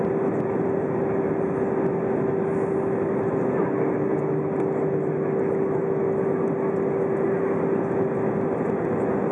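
Airbus A319 cabin noise on approach: a steady rush of airflow and engine noise with a steady hum, which weakens near the end.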